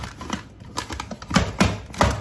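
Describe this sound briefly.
A few clicks and knocks as the motor head of an electric mini food chopper is set onto its plastic bowl.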